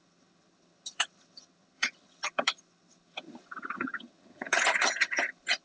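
Small plastic sewing clips being snapped onto a folded fabric edge, giving a few sharp clicks, followed by a longer stretch of fabric rustling and hand handling that is loudest near the end.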